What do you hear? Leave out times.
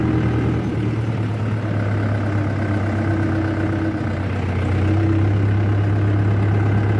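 Swaraj 843 XM tractor's three-cylinder diesel engine running steadily while pulling a loaded grain trailer, heard close to its upright exhaust.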